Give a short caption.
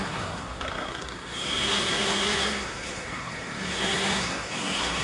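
Kubota L6060 compact tractor's diesel engine running while its front loader lifts a heavy log on a chain.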